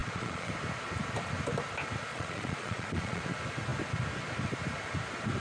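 Electric fan running with a steady whir and a low, uneven rumble. A few faint clicks come about one and a half seconds in.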